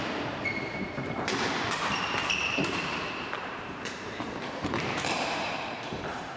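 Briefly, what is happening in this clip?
Indoor sports play.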